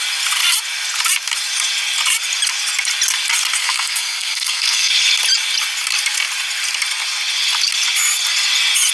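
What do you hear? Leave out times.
Fast-forwarded sound of hand framing work on a wooden stud wall: a rapid, high-pitched jumble of clicks, knocks and scraping, sped up so that nothing low is left.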